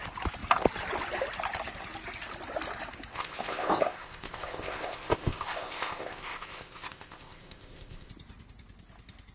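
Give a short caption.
Pond water splashing and sloshing as a man wades through it.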